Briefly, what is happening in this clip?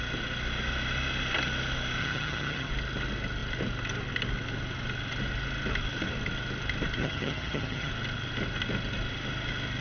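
An ATV's engine runs steadily while the quad is ridden over rough, rutted ground.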